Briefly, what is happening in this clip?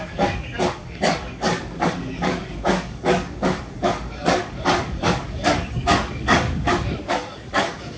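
Narrow-gauge steam locomotive hissing.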